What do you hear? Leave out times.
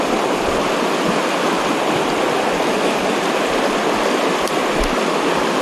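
Ptarmigan Creek rushing: a steady, loud wash of flowing water, with a few brief low thumps.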